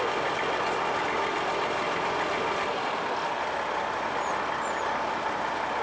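Crane truck's engine running steadily at a constant speed while it holds and lowers a load on its cable.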